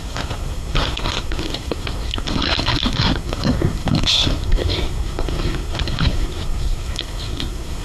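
Crunchy packaged snack chips being bitten and chewed close to the microphone: a quick run of sharp, dry crunches, densest about two and a half seconds in and thinning out towards the end.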